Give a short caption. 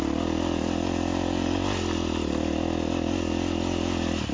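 Dirt bike engine running steadily as the bike is ridden.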